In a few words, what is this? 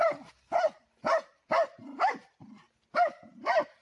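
dog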